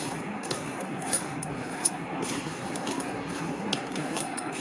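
A metal spoon mixing mashed potato, broken instant noodles and chopped onion in a bowl: soft scraping and stirring with a few sharp clinks of the spoon against the bowl.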